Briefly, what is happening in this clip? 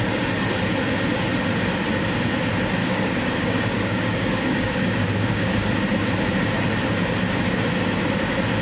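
A moving Amtrak passenger train, heard from inside its dome car: a steady rumble of wheels on rail and running noise.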